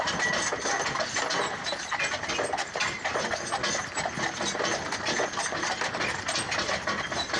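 Horse-drawn carriage in motion behind a two-horse team (a Haflinger and an Appaloosa): a steady, irregular run of clicks and rattles from the hooves on the road, the turning wheels and the harness.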